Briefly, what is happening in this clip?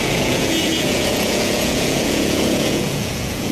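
Road traffic passing on a busy street: a steady rumble of car and motorbike engines and tyres.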